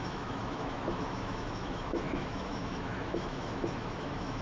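Marker pen writing on a whiteboard: faint, short strokes and taps of the felt tip as words are written out.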